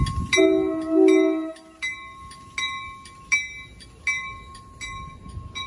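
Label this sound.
train bell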